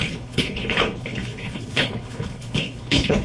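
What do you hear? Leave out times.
Irregular clicks, knocks and rattles of a motorcycle handlebar control housing and its wires shifting on a tabletop as the wiring is pushed and tugged through the handlebar.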